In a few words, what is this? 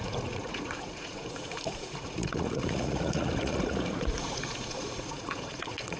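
diver bubbles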